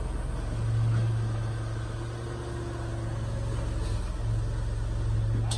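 Low, steady rumble of a car running as it creeps slowly forward toward an object under its front wheel, with one short sharp click near the end.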